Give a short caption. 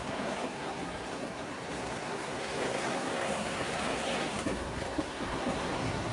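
Sea waves washing onto the shore.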